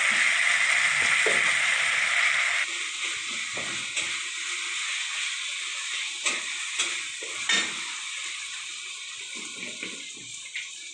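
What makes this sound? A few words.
frying food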